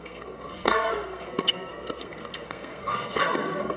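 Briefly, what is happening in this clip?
Tennis rally.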